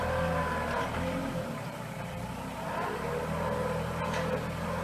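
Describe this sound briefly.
Farmtrac compact tractor's diesel engine running while its front-end loader pushes up dirt for a terrace.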